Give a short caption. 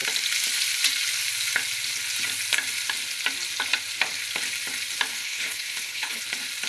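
Pork pieces and chopped garlic sizzling in hot fat in a pan, a steady hiss. A wooden spatula stirs and scrapes through them, giving many short clicks and taps against the pan.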